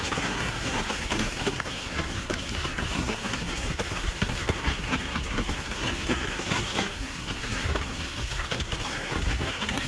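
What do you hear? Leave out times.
Steady rushing noise of a fast downhill ride: wheels rolling over a rough, snowy track, with wind on the microphone.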